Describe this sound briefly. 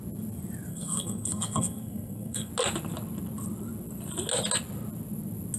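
Scattered light clicks and knocks as a glass of water and a syringe are handled to fill a model steam engine's copper boiler.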